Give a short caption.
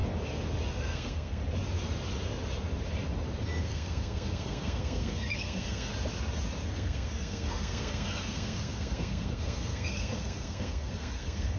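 Freight train cars rolling past: a steady low rumble of steel wheels on rail.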